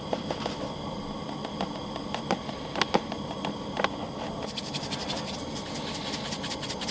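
Flour being poured from a bag into a plastic container, with a few light taps and rustles, then a seasoning shaker rattling rapidly as it is shaken over raw meat, about two-thirds of the way through. A steady low hum runs underneath.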